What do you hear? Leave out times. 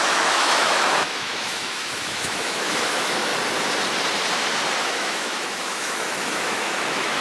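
Sea surf washing onto a sandy beach, a steady rush of small breaking waves.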